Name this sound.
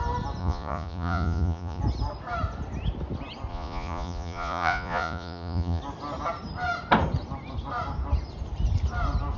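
goose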